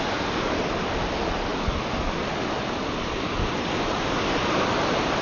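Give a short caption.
Small sea waves breaking and washing up on a sandy shore, a steady surf wash.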